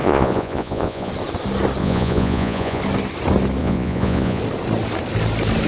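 Wind buffeting the microphone over rushing, churning water as a sailing yacht drives through rough sea under full sail.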